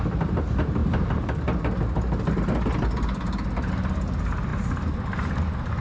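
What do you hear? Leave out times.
Roller coaster train running along its steel track: a steady, loud rumble of the wheels on the rails.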